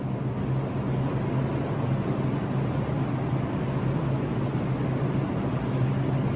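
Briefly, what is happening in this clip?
R142-family New York City subway train running through the station: a loud, steady rumble of wheels on rail with a low motor hum.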